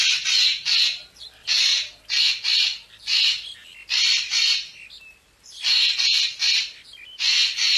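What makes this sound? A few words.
treepie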